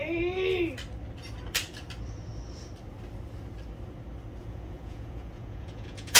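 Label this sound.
voice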